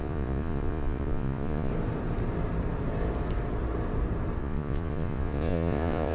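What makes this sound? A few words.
car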